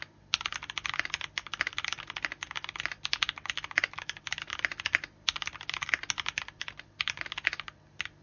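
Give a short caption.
Continuous fast typing on a mechanical keyboard with a few short pauses: a TOFU65 with brass plate and weight, plate and case foam, lubed and filmed Gateron Black Ink linear switches, and GMK Mecha-01 doubleshot ABS keycaps.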